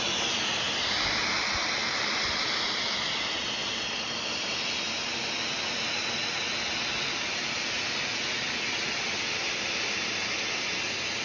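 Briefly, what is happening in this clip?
Snowmaking guns on tall poles spraying, a steady loud hiss of air and water jetting out.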